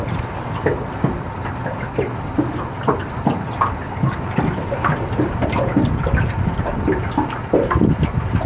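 Water lapping and slapping close by against the side of a small boat, a run of small irregular plops and drips over a low, steady rumble.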